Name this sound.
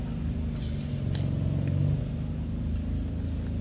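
engine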